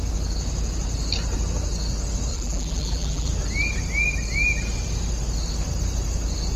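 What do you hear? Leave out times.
Steady chorus of crickets or bush-crickets.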